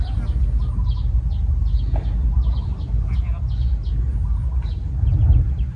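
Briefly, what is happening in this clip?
Small birds chirping faintly in a steady run of short, high chirps, over a low rumble of light wind.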